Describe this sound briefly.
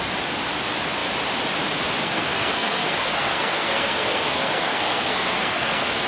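Steady rushing noise of river water flowing.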